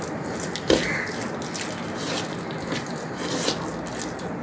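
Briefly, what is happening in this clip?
A hand mixing thick ground urad dal batter with chopped onion, curry leaves and green chilli in a clay bowl, making irregular small sticky clicks and squelches over a steady low hiss.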